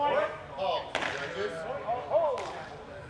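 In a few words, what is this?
sword clash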